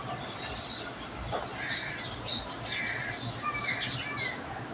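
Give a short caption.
Chicken pieces deep-frying in hot oil in an aluminium kadai: a faint sizzle with scattered short crackles and chirps.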